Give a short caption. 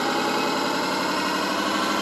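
Simulated engine sound from an ESP32 RC sound controller played through a small speaker, revving with the transmitter throttle.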